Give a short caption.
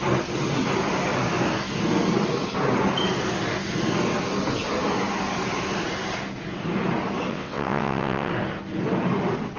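Carpet-cleaning extraction wand pulling rinse water out of the carpet.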